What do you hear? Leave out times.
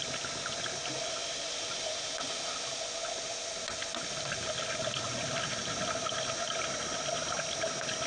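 Underwater sound of scuba regulator exhaust bubbles.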